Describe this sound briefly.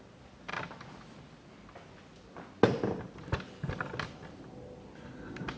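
A handful of scattered knocks and clicks, like things being handled.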